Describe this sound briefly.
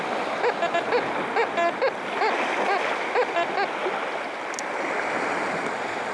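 Nokta Force Core metal detector sounding over wet beach sand.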